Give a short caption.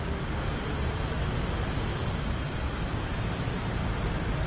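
Steady road traffic noise with a heavy low rumble, picked up by a helmet-mounted GoPro Hero 4 Session's microphone while cycling slowly past cars.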